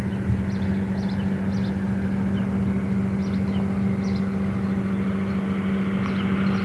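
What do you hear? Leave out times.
Steady low hum of a motor running at an unchanging pitch, slowly growing louder.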